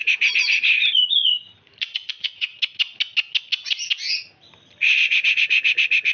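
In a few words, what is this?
songbird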